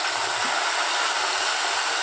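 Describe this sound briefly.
Washed chicken pieces dropped into hot oil and browned onions in a steel kadai, setting off a loud, steady sizzle.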